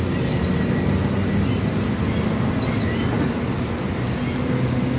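A low, steady motor drone, with a bird's short, high, falling chirps repeating every second or two over it.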